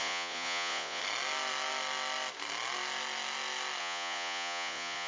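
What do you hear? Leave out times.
Engines of two lifted mega mud trucks at full throttle, straining against each other in a chained tug-of-war pull.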